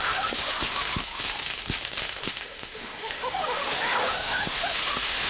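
Fireworks burning in a fire: a steady hissing spray with sharp pops and crackles. Onlookers laugh and hoot at the start and again from about four seconds in.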